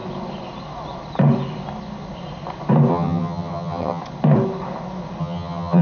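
A single drum beaten slowly and evenly, one stroke about every second and a half, five strokes in all, each a low thud with a short ring.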